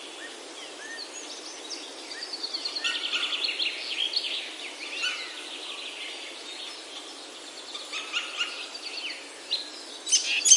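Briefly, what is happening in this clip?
Several birds singing and calling.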